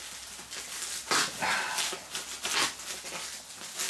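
Plastic packaging and tape being pulled and torn off a parcel: a few short, sharp rips and crinkles, the loudest about a second in.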